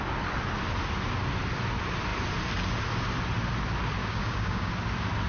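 Steady outdoor background rumble with a hiss above it, even throughout and without distinct events.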